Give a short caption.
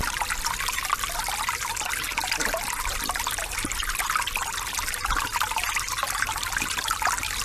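Small woodland stream trickling and splashing over rocks, a steady rush of water.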